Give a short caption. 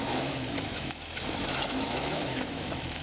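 Off-road 4x4's engine running, its pitch rising and falling as it revs up and down.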